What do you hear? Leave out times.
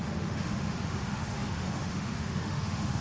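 Steady low outdoor rumble with a faint hiss above it, with no distinct event standing out.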